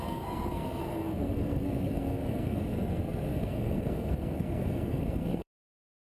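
Nissan Cefiro drift car's engine note under heavy wind rumble on a camera strapped to the car's side; the revs drop steadily as the car comes off the throttle. The sound cuts off abruptly near the end.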